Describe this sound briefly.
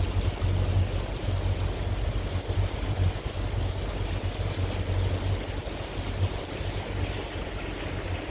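Wind buffeting the microphone on a moving motorboat, over water rushing along the hull and the motor's low drone.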